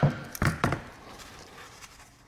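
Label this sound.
socket wrench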